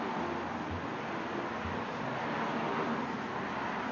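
Steady noise of road traffic in the street.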